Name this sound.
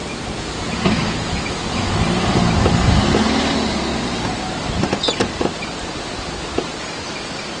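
vehicle engine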